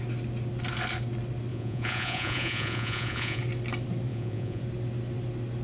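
Tabletop handling noise from a painting panel and brush: a short scrape about a second in, then a longer rustling scrape lasting about a second and a half. A steady low electrical hum runs underneath.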